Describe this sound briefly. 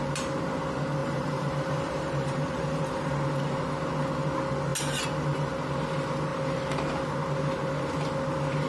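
Steel spoon stirring carrots and milk boiling in a metal pan for gajar ka halwa, with a few sharp clinks of the spoon against the pan. A steady hum with a constant tone runs underneath.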